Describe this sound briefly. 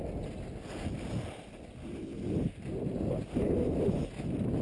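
Wind rushing over a GoPro's microphone and skis scraping across hard, icy snow on a downhill run.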